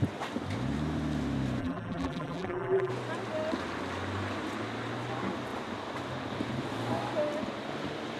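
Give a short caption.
Town street traffic: cars driving slowly past on wet asphalt.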